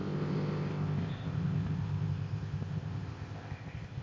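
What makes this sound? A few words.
motorcycle exhaust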